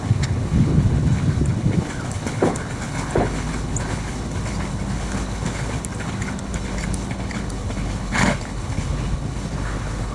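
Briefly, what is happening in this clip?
Hoofbeats of a young Holsteiner–Thoroughbred mare trotting under saddle on sand arena footing: soft, irregular thuds.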